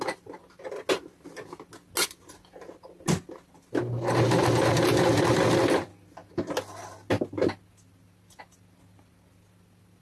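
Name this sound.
sewing machine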